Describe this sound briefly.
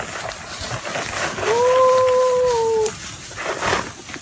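Rustling through tall pasture grass.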